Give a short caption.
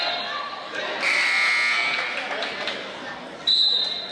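Sounds of a basketball game in a school gym.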